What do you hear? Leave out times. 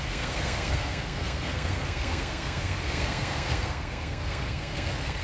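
Heavy rain hitting a moving car's roof and windshield in a severe storm, with wind and tyre spray, a loud steady rush heard from inside the cabin.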